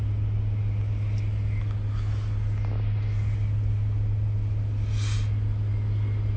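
Steady low drone of an idling vehicle engine, with a faint brief hiss about five seconds in.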